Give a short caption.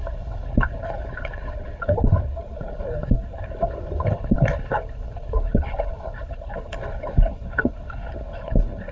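Underwater sound through a submerged camera.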